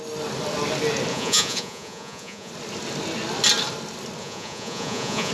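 Bean sprouts and long beans sizzling in a wok as a metal spatula stirs them, with three sharp scrapes of the spatula against the wok about two seconds apart.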